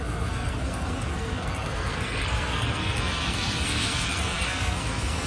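Steady low rumble of a car's engine and road noise while driving, with a hiss that swells and fades around the middle.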